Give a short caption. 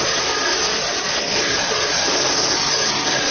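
Bandsaw cutting lengthwise through a bark-covered log, the blade running through the wood with a steady sawing noise.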